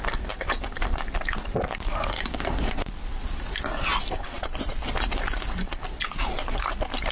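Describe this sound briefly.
Close-miked eating of frozen ice-cream bars: bites into the bars crackling and crunching, with wet chewing between them.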